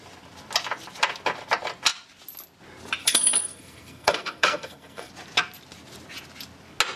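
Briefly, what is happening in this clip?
Small metal hardware (washers, nuts and bolts) clinking and rattling as it is handled and sorted: irregular clusters of sharp, light clinks with short pauses between them.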